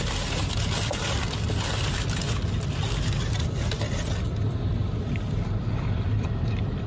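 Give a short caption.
Steady low hum inside a car cabin, from the car idling in stopped traffic, with a few faint clicks.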